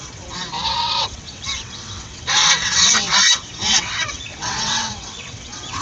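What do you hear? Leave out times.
A flock of domestic geese honking, many short calls overlapping.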